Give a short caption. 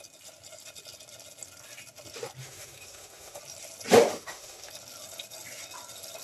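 Thick green masala gravy bubbling and sizzling in oil in a pan.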